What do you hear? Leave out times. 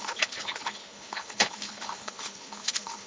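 Scattered sharp clicks and taps from hand work on a car's rear trunk lid as a plastic rear spoiler is fitted, over a steady low hum.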